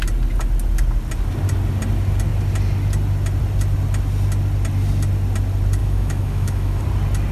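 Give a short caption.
Car engine and road noise heard from inside the cabin: a low steady hum while idling.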